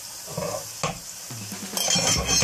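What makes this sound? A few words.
spoon and pan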